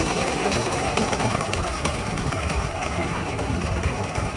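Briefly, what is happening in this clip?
Ural sidecar motorcycle's flat-twin engine running steadily with a rapid, even beat.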